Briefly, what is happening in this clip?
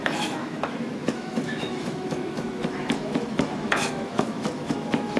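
Chef's knife chopping fresh rosemary and thyme on a cutting board: a run of quick, uneven taps of the blade on the board.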